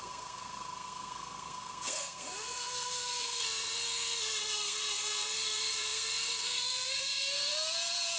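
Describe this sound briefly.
Pneumatic cut-off tool with a small abrasive disc cutting a steel bolt to length.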